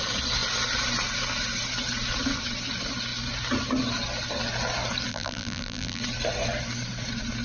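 Rib steaks sizzling in hot olive oil in a frying pan, a steady hiss that slowly eases. A couple of light clicks from the tongs as the steaks are turned, about halfway through.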